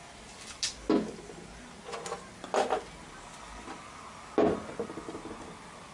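Steel lathe tailstock quill and tailstock body being handled and set down on a workbench: a handful of sharp metal knocks and clunks, some with a brief ring. The loudest comes just before four and a half seconds in, as the quill is stood on end.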